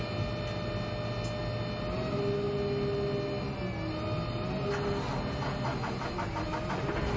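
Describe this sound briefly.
Diesel engine and hydraulics of a self-propelled gantry crane running steadily.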